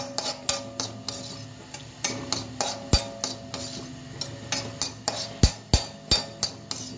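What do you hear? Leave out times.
Steel spoon stirring roasted rice flour and country sugar in a stainless steel bowl. It clinks against the bowl a few separate times.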